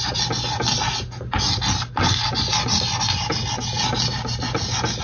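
Chalk scratching on a chalkboard in quick strokes as words are hand-written, with brief pauses between strokes and a couple of sharp taps a little after a second in.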